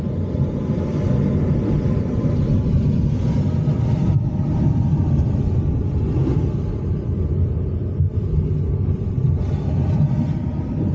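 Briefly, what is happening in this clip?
Wind on the microphone, a low steady rumble, with the sea washing over the rocks behind it.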